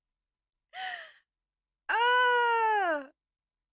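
A woman's short breathy exhale, then a long drawn-out voiced sigh that holds steady for about a second and falls in pitch at the end.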